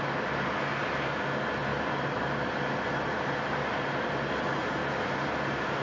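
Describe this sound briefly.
Diesel engine of a Hitachi KMC 520 BTV high-reach demolition excavator running steadily under load.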